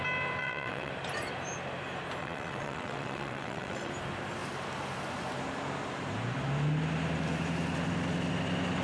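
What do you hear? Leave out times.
The tail of a freight train's empty flatcars rolling past with wheel clatter, fading as the last car goes by.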